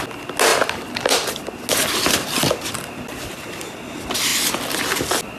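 Objects being handled and packed into a fabric duffel bag: rustling and crinkling, with two sharp clacks about a second and a second in.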